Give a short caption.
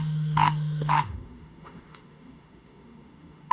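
Nokia 6016i ringing for an incoming call with a monophonic ringtone.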